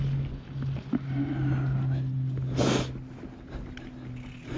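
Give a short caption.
Mountain bike riding over a dirt forest singletrack: tyre and trail noise with wind on the microphone, broken by frequent knocks and rattles as the bike goes over bumps and roots.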